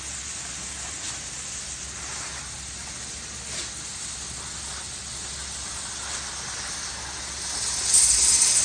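Concrete pump running steadily while wet concrete is pumped through its hose onto a slab, with a constant hiss over a low hum. A louder hissing surge about eight seconds in lasts over a second.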